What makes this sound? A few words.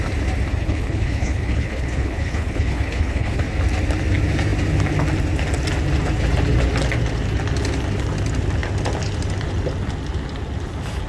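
diesel locomotive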